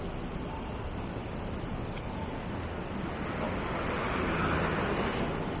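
Street traffic noise from cars on the road alongside the sidewalk, a steady rush that swells about three and a half to four and a half seconds in.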